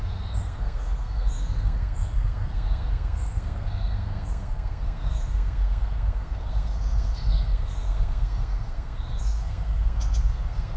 all the mornings of the ... - jun 17 2013 monday 07:08